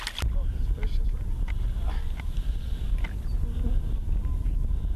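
Wind buffeting the microphone outdoors on open water: a loud, steady low rumble that starts suddenly about half a second in.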